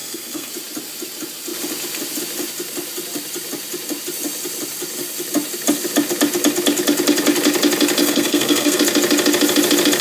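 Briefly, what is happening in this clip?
Weeden No. 34 toy steam engine running, its cylinder and crank giving off a steady, rapid chuffing beat as the flywheel turns.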